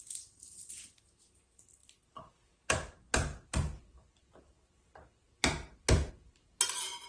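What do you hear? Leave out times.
Garlic cloves crushed with the flat of a kitchen knife on the countertop.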